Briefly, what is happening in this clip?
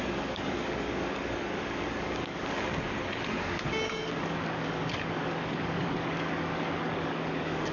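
Steady hum inside a car's cabin, with a few sharp clicks and knocks of interior trim being handled.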